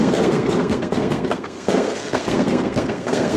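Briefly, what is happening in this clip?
Aerial fireworks display.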